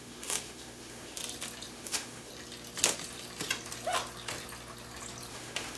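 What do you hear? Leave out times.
Plastic wrapping rustling and crinkling now and then as a long plastic-wrapped package is handled and lifted, over a steady low hum.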